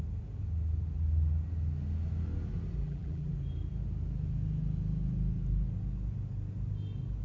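Low, steady background rumble.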